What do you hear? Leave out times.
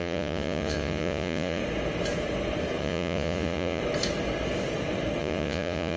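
Steady low roar of a commercial gas wok range. A metal ladle clinks and scrapes against a steel wok now and then as the chicken curry is stirred.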